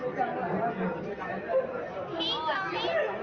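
Chatter: several women's voices talking over one another, with no clear single speaker.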